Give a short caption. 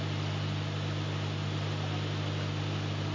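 Turbocharged Citroën ZX engine running on a chassis dyno.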